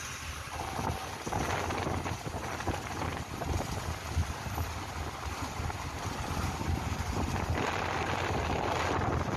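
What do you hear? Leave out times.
Car driving on an unpaved dirt road.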